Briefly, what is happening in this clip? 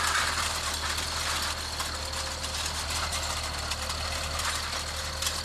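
Case 844 XLN tractor's diesel engine running steadily under load as it pulls a seed drill over tilled ground. It grows louder to a peak as the tractor passes and eases off as it moves away.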